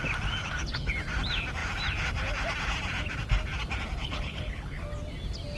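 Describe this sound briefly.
Dawn chorus of wild birds.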